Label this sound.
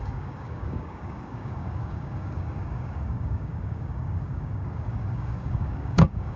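golf cart panel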